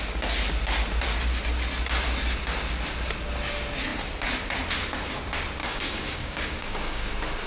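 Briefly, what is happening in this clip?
Chalk on a blackboard writing a word: a string of short taps and scratches as the letters are formed.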